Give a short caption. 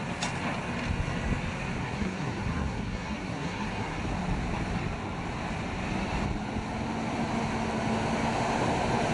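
John Deere 7250R tractor's six-cylinder diesel engine running steadily under load while pulling a KUHN mounted plough through the soil, with wind on the microphone.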